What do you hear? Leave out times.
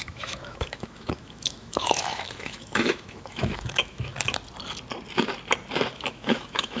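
Close-miked biting and chewing of a samosa: its fried pastry shell crunches in many short, irregular crackles.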